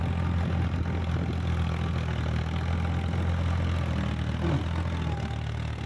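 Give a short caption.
Diesel tractor engines running steadily as they work a wet paddy field, a continuous low drone with no letup.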